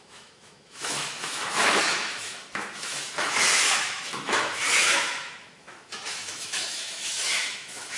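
Sheets of heavy Kraft paper rustling and swishing as they are slid across a tabletop and smoothed flat by hand. The sound starts about half a second in and comes as a run of swishes, each lasting up to a second.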